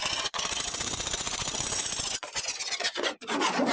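Hand file rasping along the edge of a wooden board, shaping the curve of a pizza peel blank: fast back-and-forth strokes with brief pauses a little over halfway and again near the end.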